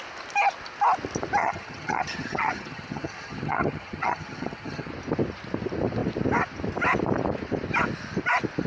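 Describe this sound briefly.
Sprocker spaniels barking and yipping excitedly.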